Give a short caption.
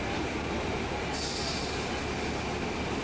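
Inside the rear of a 2012 NABI 40-SFW transit bus on the move: its Cummins ISL9 diesel engine and road noise run steadily with a constant high whine.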